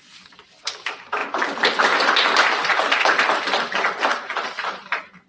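Audience applauding, starting about a second in, building quickly and dying away near the end.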